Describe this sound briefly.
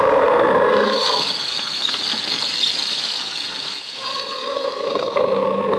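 Alligator roaring.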